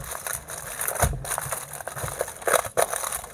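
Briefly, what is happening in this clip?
Snack packaging rustling and crinkling as it is handled, with many small irregular clicks and crackles.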